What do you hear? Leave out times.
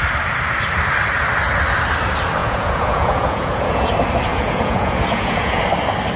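Late-summer crickets chirping in an even, steady rhythm, with a continuous high insect drone above them and a low rumble underneath.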